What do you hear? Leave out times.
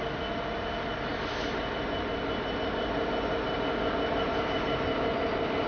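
GB Railfreight Class 66 diesel locomotive's two-stroke EMD V12 engine running as it approaches slowly with its train, growing steadily louder until it draws level. A steady high whine sits over the engine throughout.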